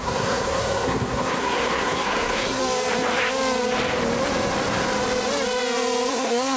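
ZMR250 miniquad's brushless motors and propellers whining in flight, heard from the camera on board, the buzzing pitch wobbling up and down with quick throttle changes. Rushes of air come through around the middle.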